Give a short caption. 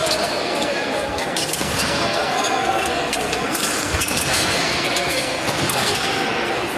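Fencers' footwork on a piste laid over a wooden floor: repeated thuds and stamps, with sharp clicks of blades meeting, echoing in a large hall.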